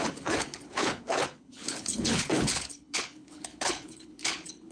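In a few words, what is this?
marching boots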